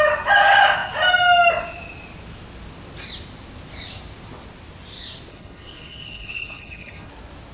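A rooster crowing once near the start, a two-part crow about a second and a half long, followed by a few faint high bird calls.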